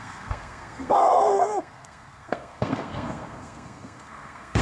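Aerial fireworks going off: a few sharp pops, then a loud boom from a shell burst near the end. About a second in, a short, loud pitched cry that falls at its end.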